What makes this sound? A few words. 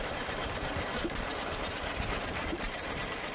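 hit-and-miss engine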